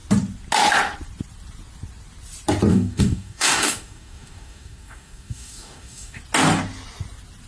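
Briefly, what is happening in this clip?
Plastic toiletry bottles being pawed off a shelf by a cat one at a time, each landing with a thunk: about five clear thunks spread through the stretch, with small taps and clicks of bottles being nudged between them.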